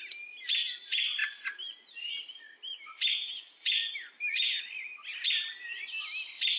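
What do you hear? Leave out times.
Birds chirping and calling together: a busy chorus of short, sharp chirps and quick trills, several overlapping at once with hardly a gap.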